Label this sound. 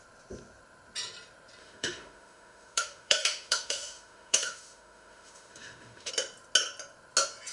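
spoon and saucepan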